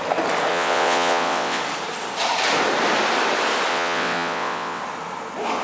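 Pool water splashing and sloshing as a dog swims and paddles, with a sharp surge of heavier splashing about two seconds in.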